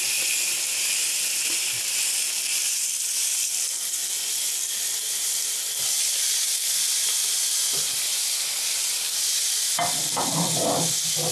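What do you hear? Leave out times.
Oyster mushrooms sizzling and searing in hot oil in a cast iron pan, with small pops and crackles.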